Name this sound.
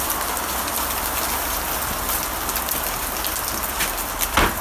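rain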